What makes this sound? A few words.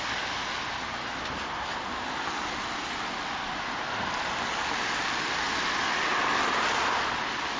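car traffic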